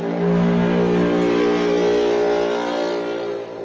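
A motor vehicle's engine passing close by, loud and steady in pitch, swelling up about half a second in and fading away near the end.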